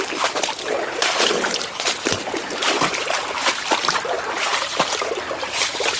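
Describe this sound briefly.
Shallow creek water splashing and trickling, with many irregular sharp clicks and knocks.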